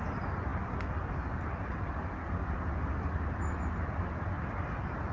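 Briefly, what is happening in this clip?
A steady low outdoor rumble with a hiss above it, and several faint, thin, high-pitched calls from small birds, each very short and dropping in pitch.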